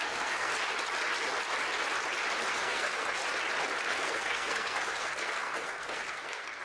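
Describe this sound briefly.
Audience applauding.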